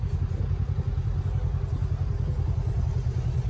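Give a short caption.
Polaris RZR side-by-side's engine running steadily as it drives, a loud low drone.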